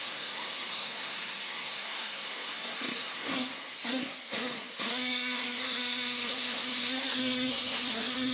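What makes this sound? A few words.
cordless drill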